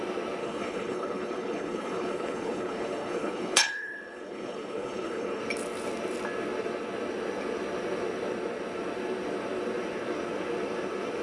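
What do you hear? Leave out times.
Four heavy hammer blows on a hot punch being driven into a glowing wrought iron hammer blank, each giving a short metallic ring.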